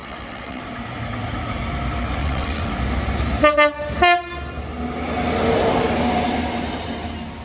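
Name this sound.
train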